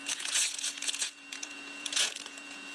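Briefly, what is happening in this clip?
Foil trading-card pack being torn open and its wrapper crinkled: a few sharp crackling rustles.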